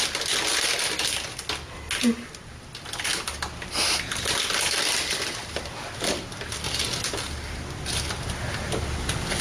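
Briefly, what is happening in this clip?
Crinkly packaging being squeezed and handled, an irregular crackling and crunching that swells in several louder spells.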